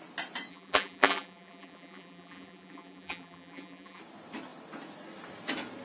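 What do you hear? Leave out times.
Perforated metal spatula clinking against a wire-mesh frying basket and kadai while stirring dried coconut slices in hot oil: about ten irregular sharp clicks.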